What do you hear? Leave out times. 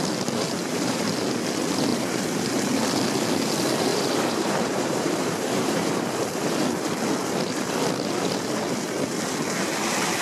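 Wind rushing over the microphone of a mountain bike descending a snowmobile trail, with the steady rumble of knobby tyres rolling over packed snow.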